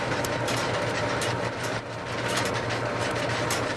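Steady hum and whir of running telephone-exchange switching equipment, with a low mains hum beneath and a scatter of sharp clicks through it.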